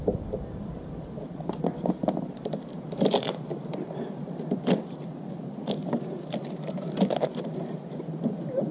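Side cutters snipping and tearing at thick duct tape wrapped around a push mower's metal handle: scattered sharp clicks and snips at irregular intervals.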